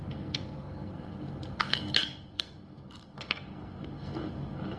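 A person eating soto ayam (chicken noodle soup) with a spoon: chewing, with a cluster of sharp clicks and smacks about two seconds in and a few more about three seconds in.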